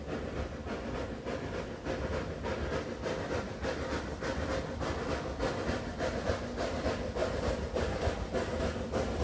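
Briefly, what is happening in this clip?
Snowdon Mountain Railway steam rack locomotive Padarn working uphill, its exhaust beating in a quick, even rhythm with a steady hiss of steam. It grows louder as the train approaches.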